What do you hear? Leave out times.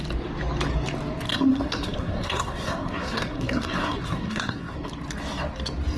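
Close-up chewing and wet mouth smacks from people eating chewy cilok skewers in chili sauce, with many small sharp clicks.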